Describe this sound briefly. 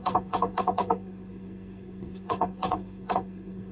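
A slow cooker's timer button being pressed repeatedly to step the cook time up.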